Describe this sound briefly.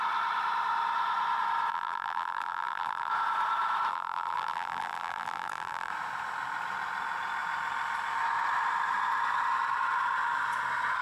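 Sound decoder in a Bachmann class 158 model diesel multiple unit playing its diesel engine and running sound through the small factory-fitted speaker as the model runs.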